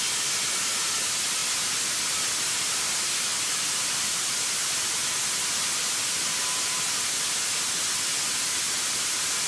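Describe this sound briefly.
Nitrous oxide / thermoplastic hybrid rocket motor firing on a static test stand: a loud, steady hiss that holds level and does not change.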